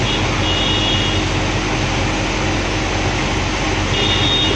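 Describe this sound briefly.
Steady hum and hiss of a fan running.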